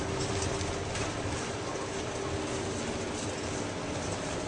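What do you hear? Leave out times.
Tour minibus heard from inside the cabin while driving: steady engine drone and road noise.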